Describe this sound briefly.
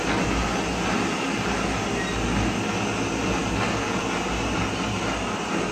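Jeweller's gas torch flame hissing steadily as it anneals a coil of gold wire, with a few light knocks on the bench.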